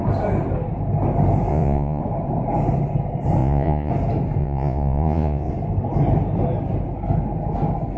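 Steady rumble of a Chennai Metro train running on an elevated track, heard from inside the carriage: wheels on the rails and traction motors, with faint hissing at times.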